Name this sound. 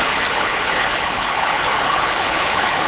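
vehicle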